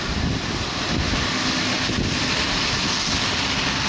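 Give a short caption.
Scania lorry pulling a heavy low-loader trailer drives past up close on a wet lane.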